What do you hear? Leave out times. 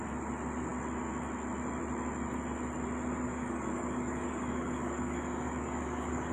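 Heavy road-construction machinery, a motor grader and a road roller, running steadily on diesel engines with a constant hum and no breaks.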